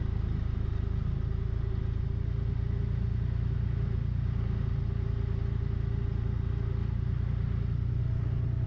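A John Deere loader tractor's diesel engine running at a steady throttle as the tractor drives, heard close up from the tractor itself.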